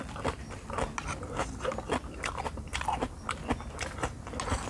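A person chewing raw beef liver close to the microphone: irregular mouth clicks several times a second.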